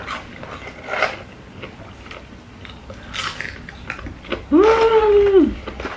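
Chewing and biting on fries, with small scattered mouth clicks and crunches. About four and a half seconds in, a pitched sound of about a second, held level and then sliding down at its end, is the loudest thing heard.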